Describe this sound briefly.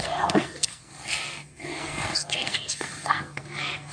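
A person whispering steadily, with a few sharp clicks in between.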